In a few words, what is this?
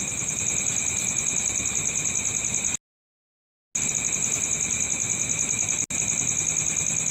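insects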